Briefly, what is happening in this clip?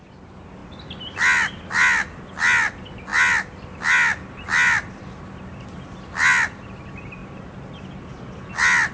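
House crow cawing: short, harsh caws in quick runs of two to six.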